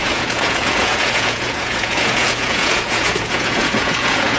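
Parcel packaging crinkling and rustling as it is unwrapped by hand, a steady run of rustles with many small crackles.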